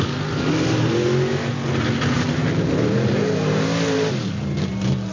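Engines of two lifted mud racing pickup trucks revving hard as they race across a dirt course. Their pitch climbs and falls several times, then runs more evenly near the end, with dirt spraying off the tyres.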